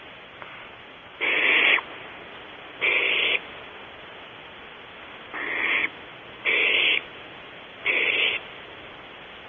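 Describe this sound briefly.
Barn owl nestlings giving hissing begging calls.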